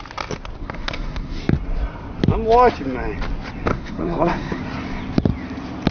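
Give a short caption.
A rubber mallet tapping a concrete landscape block to bed it level in a dry concrete-mix base.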